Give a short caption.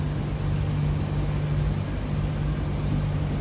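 A steady, unbroken low machine hum over a constant low rumble.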